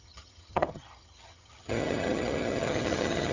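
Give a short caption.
Scattered faint clicks and light taps.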